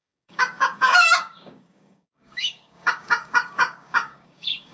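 A rooster crowing, then clucking: a few quick notes running into a long held call, a rapid run of about six short clucks, and a second long crow starting near the end.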